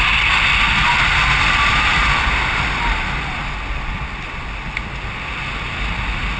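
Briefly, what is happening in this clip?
Wind rushing over a paraglider's camera microphone in flight.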